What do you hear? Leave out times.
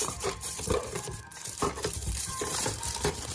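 Thin clear plastic bag around a new radio battery being crumpled and handled, giving irregular crinkling and crackling with sharp clicks.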